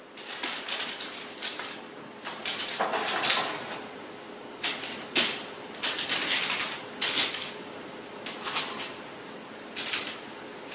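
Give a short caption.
Hands handling crisp baked cookies over a parchment-lined baking tray.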